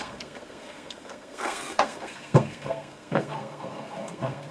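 A few light metal clicks and knocks as the parts on a mini lathe's carriage and tool post are handled, with a short scrape-like hiss just before the first sharp click, over a faint low hum.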